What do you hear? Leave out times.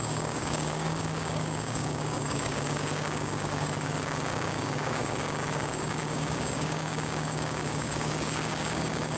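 F450 quadcopter's brushless motors and propellers running steadily in flight, heard from the camera mounted on the frame: a loud low buzzing hum with a thin high whine above it, the pitch shifting slightly as the throttle changes.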